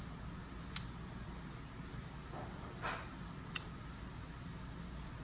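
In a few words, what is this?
revolver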